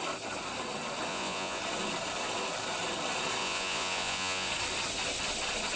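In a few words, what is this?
golf cart rear end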